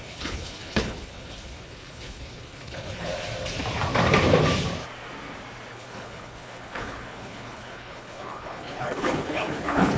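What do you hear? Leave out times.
Bowling alley sounds.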